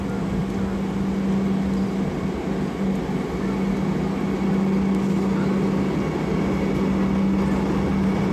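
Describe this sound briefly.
Vande Bharat Express electric train approaching and running through.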